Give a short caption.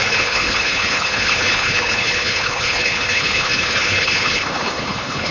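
Helicopter cabin noise: a steady engine and rotor drone with a thin high whine on top.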